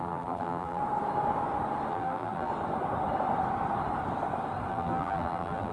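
A train approaching the station platform, a steady rumble with a faint steady whine.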